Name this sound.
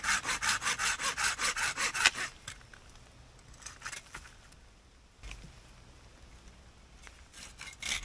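hand saw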